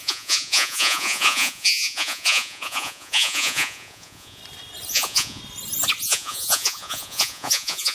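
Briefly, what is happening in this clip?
A rapid, irregular series of short, sharp, high-pitched animal cries.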